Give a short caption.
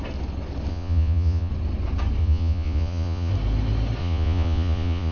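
Scania OmniCity bus heard from inside while under way.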